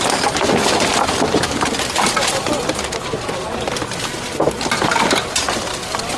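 Armoured buhurt melee: irregular knocks and clatter of weapons striking steel armour and wooden shields.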